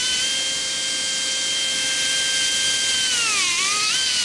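High-speed rotary carving drill whining as it carves ivory. The pitch holds steady for about three seconds, then dips and wavers up and down.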